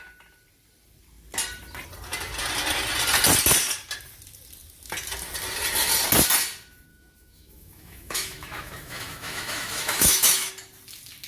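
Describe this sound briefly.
Homemade steam-driven water pump running slowly.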